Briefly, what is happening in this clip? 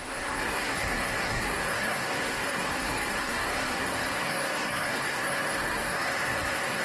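Inexpensive vacuum cleaner running steadily, a rushing air noise with a few constant whining tones, as it sucks air through a perforated MDF vacuum clamp bed that is holding a plywood board down.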